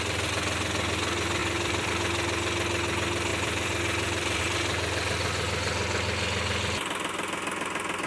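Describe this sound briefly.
Sonalika S50 tractor's diesel engine idling steadily.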